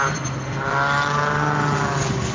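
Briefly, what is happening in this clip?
Twin-engine business jet on final approach passing low overhead with its gear down.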